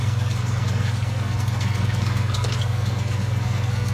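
Steady low hum of an electric motor running without change, with a few faint scratches of a marker drawing on film-covered acrylic.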